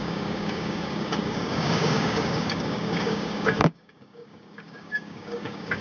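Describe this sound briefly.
Steady running and road noise of a car heard from under its front suspension.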